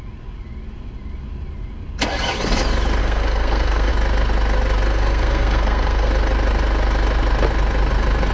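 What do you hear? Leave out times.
Road, tyre and wind rush recorded inside the front wheel well of a moving Infiniti Q50, with a strong low rumble.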